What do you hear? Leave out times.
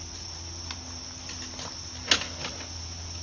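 A steady, high insect chorus, like crickets, over a low hum, with a few sharp clicks and ticks from hands working the bonsai's branches and wire.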